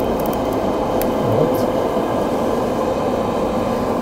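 Steady low hum and hiss of the kitchen, with a few faint soft clicks and rustles as fresh basil leaves are picked off the sprig by hand in the first second or so.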